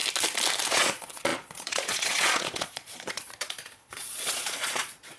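Foil wrapper of a Panini Prizm basketball trading-card pack crinkling in bursts as it is opened, dying away near the end.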